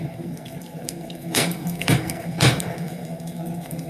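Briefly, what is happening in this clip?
Wood fire crackling in a stove: irregular sharp pops and snaps, a few of them loud, over a faint steady hum.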